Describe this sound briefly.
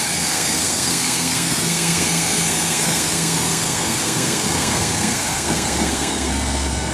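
Three-coach GWR diesel multiple unit pulling out of the station under power and passing close by: the underfloor diesel engines work hard with a thin high whine over them.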